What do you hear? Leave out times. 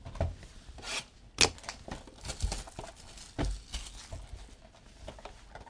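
Trading card pack wrappers being torn open and crinkled while cards are handled, with a few sharp taps as things are set down.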